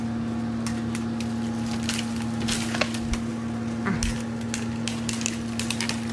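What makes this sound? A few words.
cracking wood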